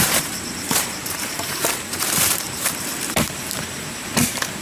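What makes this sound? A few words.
machete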